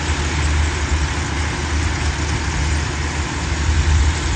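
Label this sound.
combine harvester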